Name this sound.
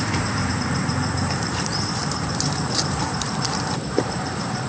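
dry leaves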